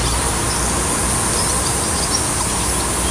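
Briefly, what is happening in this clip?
Outdoor ambience: a steady hiss with scattered faint, short high chirps.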